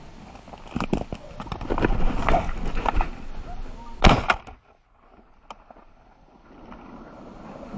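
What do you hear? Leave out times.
Shotgun shots.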